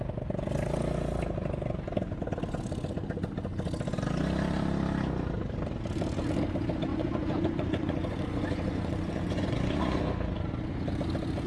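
ATV engines running and revving, their pitch rising and falling as the quads move off. A single sharp knock comes just after the start.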